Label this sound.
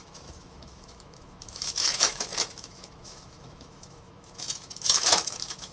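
foil wrapper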